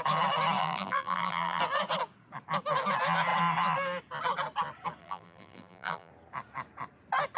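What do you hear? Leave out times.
Ayam Ketawa (laughing rooster) crowing in its typical laughing style.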